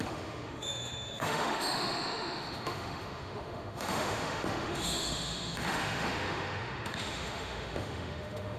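Badminton rally: racket strikes on the shuttlecock about every one to two seconds, the loudest about one and four seconds in. Short high squeaks of shoes on the court floor come between the hits.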